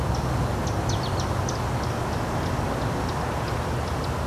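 Outdoor ambience: scattered short, high chirps of small birds, a few falling in pitch, over a steady low hum. A soft low thump right at the start.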